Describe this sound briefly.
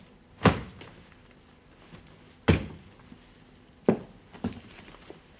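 Irregular knocks and thumps of things being moved and set down on a wooden desk while papers are shuffled through.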